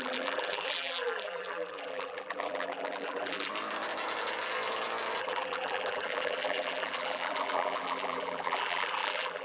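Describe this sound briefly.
A high-revving drag-racing engine at the starting line, revved in about ten sharp blips bunched in clusters, each rev falling straight back to a steady idle.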